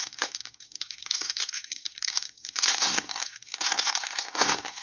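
Foil wrapper of a trading-card pack being torn open and crinkled by hand, an irregular crackling rustle that comes in bursts, loudest in the second half.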